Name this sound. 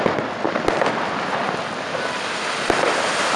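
firework fountain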